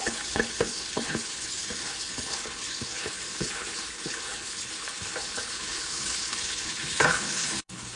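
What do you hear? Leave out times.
Chopped onions and peppers sizzling in a frying pan while being stirred.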